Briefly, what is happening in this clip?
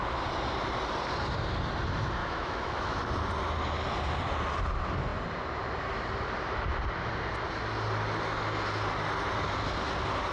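Airbus A330F cargo jet's engines running steadily on the runway, a continuous jet whine and rumble.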